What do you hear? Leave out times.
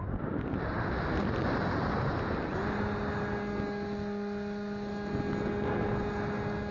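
Wind rushing over the onboard camera of a Multiplex Easy Star RC plane.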